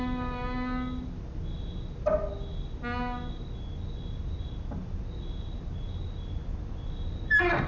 Mladinska, Maribor, Slovenia - late night creaky lullaby for cricket/15/part 1
cricket outside, exercising creaking with wooden doors inside